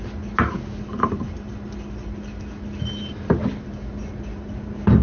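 Knocks of a block of ice being set into the base of a heavy metal ice-ball press, then the press's heavy metal top piece set down onto the base's guide posts, with one loud knock about four and a half seconds in followed by several smaller knocks.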